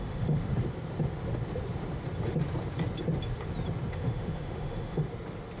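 Car driving along a road: a steady low rumble of road and engine noise, with a handful of short knocks and a few faint clicks as the car rides over the road surface.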